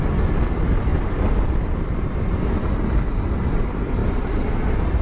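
Motorcycle riding at about 40 mph, heard from a camera mounted on the bike: steady heavy wind noise buffeting the microphone over the engine and road noise, starting abruptly just after the start.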